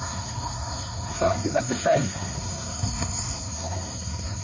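Steady high-pitched insect chorus, a continuous two-toned buzzing drone, with a few brief pitched calls and clicks about one and a half seconds in.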